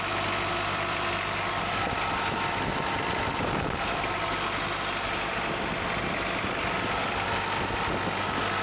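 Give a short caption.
Sullair portable air compressor's diesel engine running steadily with an even hum.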